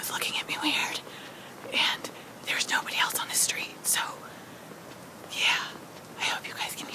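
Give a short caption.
A woman whispering close to the microphone, in short breathy phrases with pauses between them.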